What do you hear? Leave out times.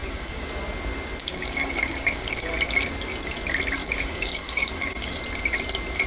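Thin streams of water breaking into drops and falling into the tin cans of a Kelvin water dropper electrostatic generator: fast, continuous dripping and splashing.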